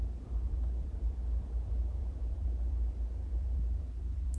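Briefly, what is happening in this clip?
A steady low background rumble that never changes, with no other sound standing out.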